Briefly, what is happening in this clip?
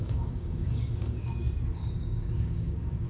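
Black pepper grinder being turned over a dish.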